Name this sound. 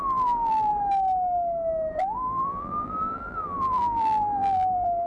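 siren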